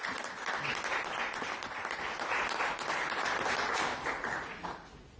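Audience applauding, with single claps standing out close to the microphone over the spread of hand-clapping; the applause dies away near the end and cuts off abruptly.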